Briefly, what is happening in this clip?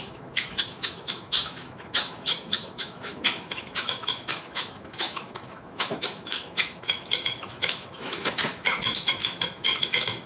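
Close-miked eating sounds: chopsticks clicking against porcelain rice bowls and plates, with chewing and mouth smacks. The clicks come quick and irregular.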